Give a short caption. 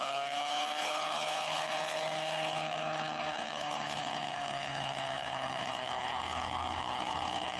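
Petrol brush cutter running at high revs while cutting grass, its engine note wavering slightly up and down as the throttle shifts.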